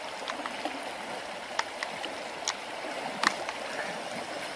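River water rushing steadily over a riffle, with a few short sharp clicks heard now and then over it.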